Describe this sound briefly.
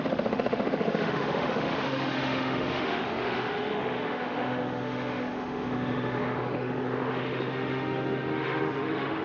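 Sightseeing helicopter's rotor and engine running steadily, with an even throbbing pulse from the blades.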